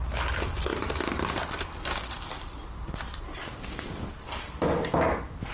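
Plastic cling film crinkling and rustling as it is stretched over a glass bowl and pressed down, with two louder crinkles close together near the end.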